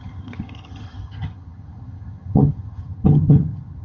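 A few faint ticks of handling noise, then three dull knocks in the second half, the last two close together and the loudest.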